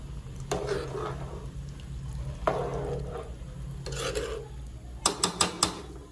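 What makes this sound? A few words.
stirring spoon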